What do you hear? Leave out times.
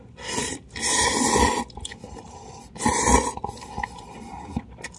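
A man eating instant cup ramen close to the microphone.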